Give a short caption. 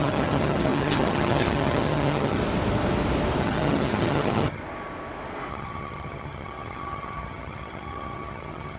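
Steady loud outdoor din of shipyard work and traffic.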